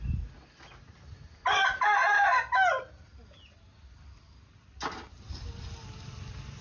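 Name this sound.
rooster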